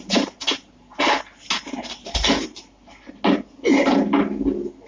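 Short, irregular grunts, huffs and straining breaths from two men as one climbs onto the other's back and up a post, heard from an old film soundtrack through a TV speaker. The bursts come loudest around two thirds of the way in.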